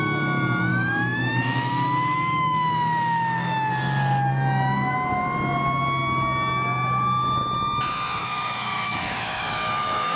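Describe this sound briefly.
Several fire trucks' sirens sounding at once.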